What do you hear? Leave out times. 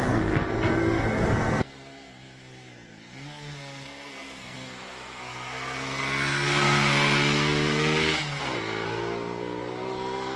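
A 125 cc single-cylinder CG125-type motorcycle engine under way, heard close up. It accelerates with its pitch climbing, dipping briefly between gears.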